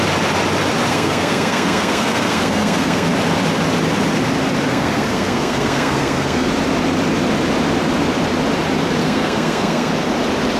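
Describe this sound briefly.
Outboard engines on center-console boats running hard at speed, a steady engine drone under the rush of wake and water spray.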